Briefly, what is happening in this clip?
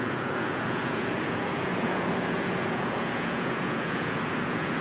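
Soya chunks production machinery running: the extruder and conveyor motors make a steady loud mechanical noise with a low hum.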